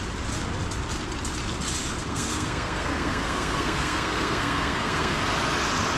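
Shopping trolley being pushed, its wheels rolling and rattling across a hard store floor in a steady noise.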